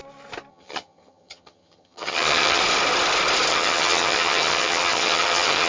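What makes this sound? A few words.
food processor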